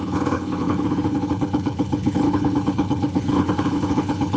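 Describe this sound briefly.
Small two-stroke ATV engine, freshly rebuilt with a new piston and rings, running.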